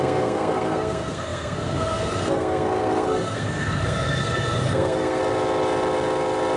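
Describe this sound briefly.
Air horn of Norfolk Southern 8101, the Central of Georgia heritage GE ES44AC, sounding seven blasts of mixed length, some long and some short, as the locomotive approaches. Underneath runs the steady rumble of the train and its wheels on the rails.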